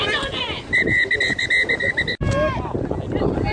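Referee's pea whistle blown in one trilling blast of about a second and a half, cut off abruptly, with players' shouts around it.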